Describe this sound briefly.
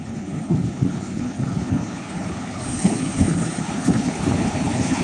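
PKP Intercity EP07 electric locomotive passing slowly during shunting.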